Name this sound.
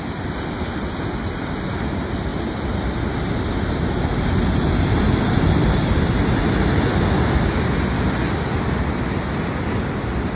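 ocean surf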